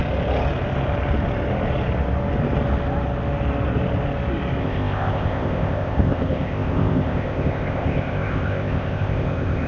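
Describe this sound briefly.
Engines of offshore racing powerboats droning steadily across the water.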